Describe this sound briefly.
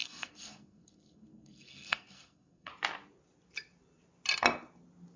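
Kitchen knife slicing through an onion held on a stainless-steel prong onion holder on a wooden cutting board: several short, crisp scraping cuts.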